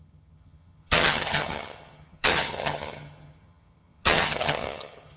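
Three 12-bore shots from a Browning Maxus 2 semi-automatic shotgun, fired in quick succession about a second to two seconds apart. Each sharp report trails off in a ringing echo.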